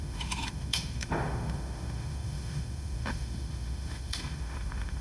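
A few short sharp clicks against a quiet background: a small one at the start, the loudest about half a second in and another about four seconds in.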